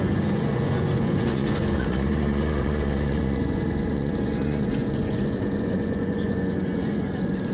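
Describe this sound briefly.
MAN NL223 city bus under way, heard from inside the cabin: its diesel engine and Voith DIWA automatic gearbox run steadily as it drives along.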